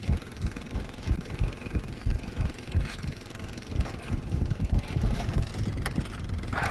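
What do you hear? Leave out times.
Four-wheeler (ATV) engine running at low speed as it tows a Heel-O-Matic heel-roping dummy, with many irregular low thumps over it.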